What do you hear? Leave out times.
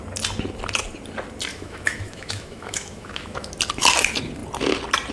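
Close-miked eating: a man chewing mouthfuls of rice with mutton and chicken curry eaten by hand, with many sharp crunching and biting clicks.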